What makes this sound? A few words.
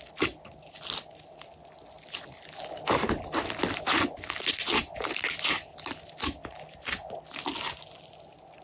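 slime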